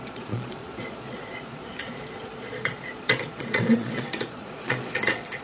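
Scattered light clicks and taps of small metal and glass parts handled by hand as a miniature Stirling engine kit is assembled, the glass test-tube cylinder being fitted into its metal holder.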